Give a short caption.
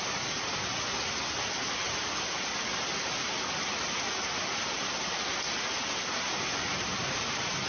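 Steady rain falling on trees and foliage, a dense, even hiss that does not let up.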